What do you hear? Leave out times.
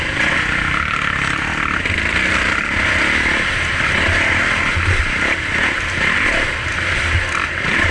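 Dirt bike engine running under varying throttle while riding a sandy single-track trail, with scraping and clattering.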